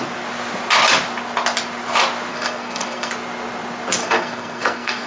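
Adhesive tape tabs being peeled off and pressed down onto a plastic film sheet and carrier mat: scattered light clicks, taps and crinkles of tape and fingertips on plastic, over a faint steady hum.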